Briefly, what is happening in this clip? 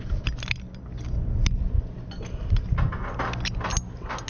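Rusty steel scaffold couplers and bolts clinking and rattling as they are handled, with many irregular metal clicks, over a steady low rumble.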